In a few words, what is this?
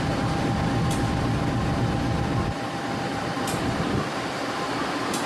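diesel locomotive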